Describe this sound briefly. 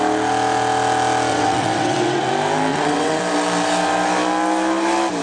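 Fox-body Ford Mustang drag car doing a burnout: the engine is held at high revs with the rear tyres spinning, its pitch climbing steadily.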